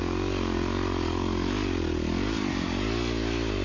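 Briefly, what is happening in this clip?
Yamaha WR450F's single-cylinder four-stroke engine running.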